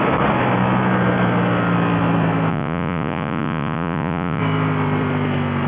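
Ducati Panigale V4S's 1103 cc V4 engine running steadily as the bike slows on a closed throttle. About three seconds in the note shifts with a downshift from third to second gear.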